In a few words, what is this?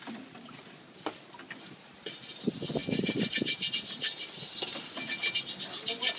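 spatula scraping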